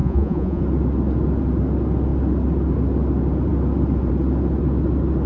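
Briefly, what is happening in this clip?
Steady in-flight cabin noise of a Boeing 737-700: an even, low rumble of its CFM56-7B engines and the airflow past the fuselage, unchanging throughout.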